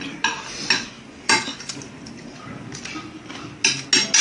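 Metal spoons clinking and scraping against plates while eating: a few scattered clinks, then a quick run of louder ones near the end.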